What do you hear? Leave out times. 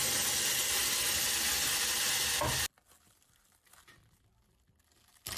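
Cold water poured into a saucepan of hot, bubbling caramelized sugar, hissing and spitting hard.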